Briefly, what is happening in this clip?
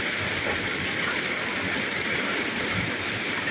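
Steady downpour of rain, with water dripping and running off the roof edge.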